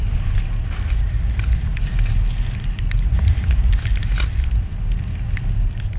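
Skis running through deep powder snow, a continuous hiss, under a low rumble of wind on the camera microphone, with scattered sharp ticks throughout.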